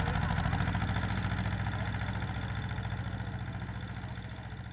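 Small vintage tractor's engine running slowly with an even chugging beat as it drives across a field, the sound gradually fading away.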